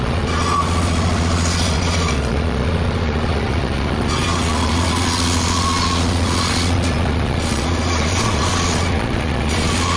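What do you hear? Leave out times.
Circular sawmill machine running steadily without cutting: an even mechanical drone, with a few faint clicks.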